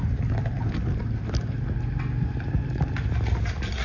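Several dogs chewing raw meat and bone, with scattered wet crunches and clicks of bone over a low steady rumble.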